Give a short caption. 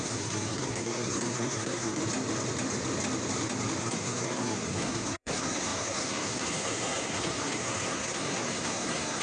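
Yamada Dobby high-speed stamping press running continuously, a loud, steady, fast mechanical clatter.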